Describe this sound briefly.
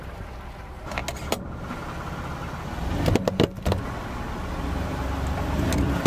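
Car tyre rolling slowly over small objects, crushing them with a series of sharp cracks and crunches over a low engine rumble.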